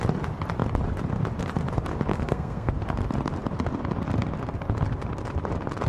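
Aerial fireworks display: a dense, continuous run of bangs and crackles over a low rumble.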